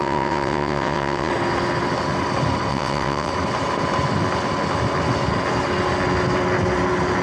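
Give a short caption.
Sur-Ron electric dirt bike's motor and drivetrain whining under way, with tyre and wind noise.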